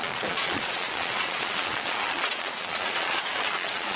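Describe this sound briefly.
Golf-ball-size hail falling with heavy rain: a dense, steady hiss of rain studded with many sharp clicks and knocks of hailstones striking surfaces.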